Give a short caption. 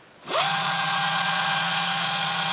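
DR-226N pneumatic dual-action sander running at speed with a steady whine and air hiss.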